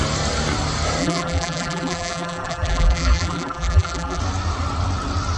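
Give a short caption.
A gas string trimmer engine running at a distance, under a dense, steady chorus of periodical cicadas droning all around.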